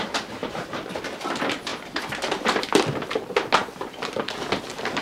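Irregular rustling, clicks and small knocks of papers and belongings being handled and packed up, with a sharp knock at the start.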